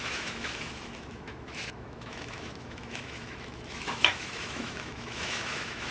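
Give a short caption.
Disposable plastic gloves rustling and crinkling as hands spread shredded carrot over rice and seaweed and roll up gimbap, with a few sharp light taps.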